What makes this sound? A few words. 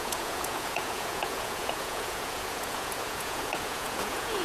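ambient noise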